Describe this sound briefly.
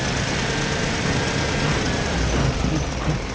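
Vehicle engine sound in several louder passes, each with a whine that rises and falls in pitch over a low rumble.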